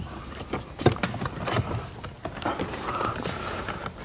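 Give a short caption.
Plastic trim and clips on a car door panel clicking and scuffing as a handle trim strip is pressed and worked into place by hand: scattered small clicks and scrapes at irregular intervals.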